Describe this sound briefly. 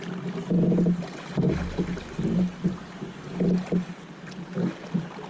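Kayak paddling.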